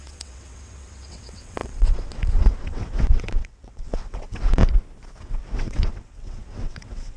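A cat's paws thumping and rustling in deep snow, heard close up from a camera worn on the cat. It starts faint with a few light clicks, then from about one and a half seconds in comes an irregular run of footfalls as the cat bounds, with one sharper thump about four and a half seconds in.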